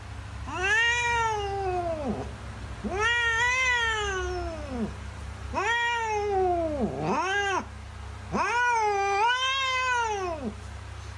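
Domestic cat meowing: a series of long drawn-out meows with short gaps between them, each rising and then falling in pitch.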